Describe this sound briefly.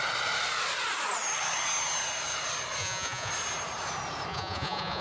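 Freewing F-18 90 mm electric ducted fan jet flying past, a high fan whine over rushing air.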